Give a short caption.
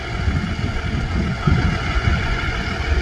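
Diesel engine of an International flatbed delivery truck idling steadily, a continuous low rumble.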